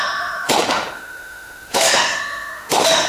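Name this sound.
pistol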